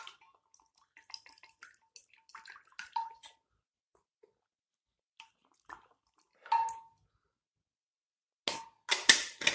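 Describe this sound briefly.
A man drinking from a cup filled from a stainless-steel flask: scattered clicks and knocks from the flask and cap, small liquid sounds and swallows.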